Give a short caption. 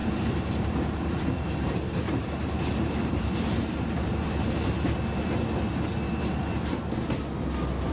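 Inside the cab of C&NW diesel locomotive 6847 rolling along the track: a loud steady engine and running drone with a thin high whine over it. Scattered clicks come from the wheels over the rail joints.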